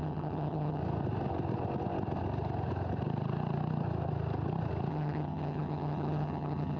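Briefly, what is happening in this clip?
Dirt bike engine running under way on a trail ride, its pitch rising and falling with the throttle.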